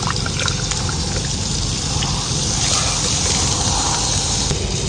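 A dark fizzy soft drink poured from a plastic bottle over ice into a glass, trickling and fizzing up into foam. A steady low rumble runs underneath.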